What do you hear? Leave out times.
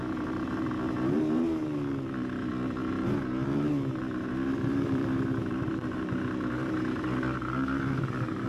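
Honda XR250's single-cylinder four-stroke engine running under way, its revs dipping and rising a few times. It seems to run okay, with the jetting seeming all right after the bike sat for years.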